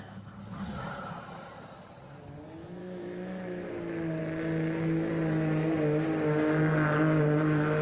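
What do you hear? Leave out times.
2008 Ford Super Duty pickup's Power Stroke V8 turbodiesel at full throttle pulling a weight-transfer sled.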